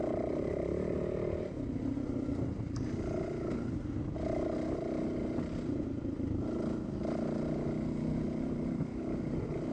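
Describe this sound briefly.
Dirt bike engine ridden hard along a rough single-track.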